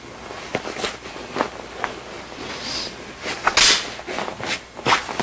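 Hospital bed side rail being handled: a series of small clicks and knocks, with one loud sharp clack just under four seconds in as the rail is raised and latches.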